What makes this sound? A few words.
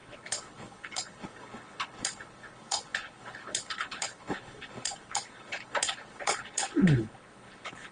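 computer mouse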